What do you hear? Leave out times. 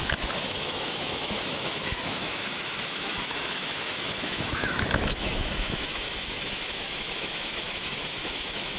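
Waterfall pouring down a rock face into a plunge pool, a steady rushing of falling water.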